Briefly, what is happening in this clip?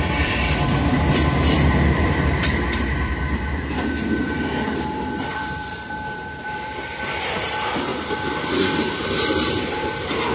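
Loaded freight train of hopper cars passing close by, with a mid-train diesel locomotive going past.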